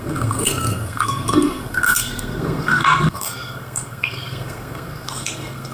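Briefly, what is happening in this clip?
Close-up chewing and wet lip-smacking as a person eats rice and egg omelette by hand.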